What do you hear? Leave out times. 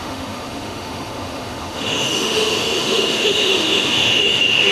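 Metal lathe turning a metal blank with a tool cutting it, giving a high, steady whine.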